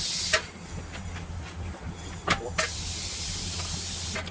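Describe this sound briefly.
Scattered clicks, clinks and knocks of hand work on a transmission under a lifted vehicle.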